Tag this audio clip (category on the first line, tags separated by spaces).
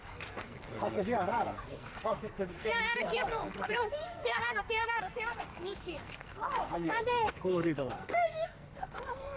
Soundscapes > Nature
crowd children amazon nature brazil INPA soundscape sound-studies manaus amazonas walla brasil field-recording birds